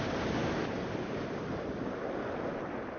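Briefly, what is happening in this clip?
Ocean surf.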